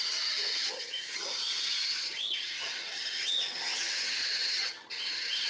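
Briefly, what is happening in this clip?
Baby cockatiel chicks giving harsh, high-pitched food-begging calls, nearly continuous with brief breaks.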